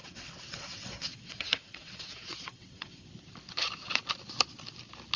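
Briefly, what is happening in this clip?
Glue stick rubbed over paper and a paper roof pressed onto a cardboard milk carton.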